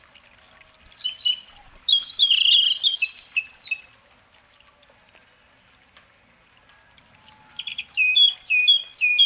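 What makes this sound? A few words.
songbird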